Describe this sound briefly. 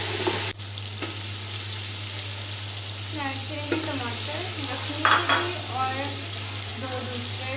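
Sliced onions sizzling as they fry in oil in a metal pot, stirred with a wooden spoon that scrapes and knocks against the pot.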